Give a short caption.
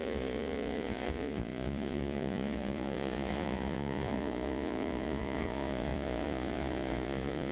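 Race truck's engine heard from inside the cab under racing load.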